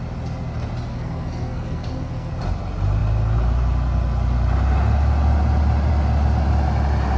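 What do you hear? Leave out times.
The six-cylinder diesel engine of a 1976 White 2-105 Field Boss tractor, running steadily at idle.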